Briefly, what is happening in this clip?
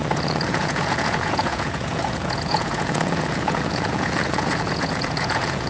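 Many cruiser motorcycles riding slowly together in a column, their engines running in a dense, steady mix.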